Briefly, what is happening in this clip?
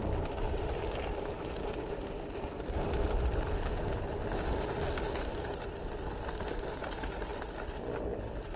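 Mountain bike rolling along a gravel track, heard from a camera on the bike: steady tyre crunch and frame rattle with wind buffeting the microphone.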